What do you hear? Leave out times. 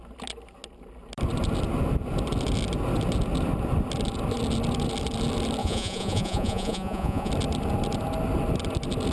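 A bike-mounted camera rattling and clattering as a mountain bike rolls over a loose-stone gravel track.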